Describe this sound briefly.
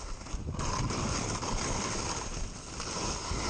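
Skis turning down a steep snow slope: the edges scrape and hiss on the snow, swelling and easing with each turn, over wind rumbling on the microphone.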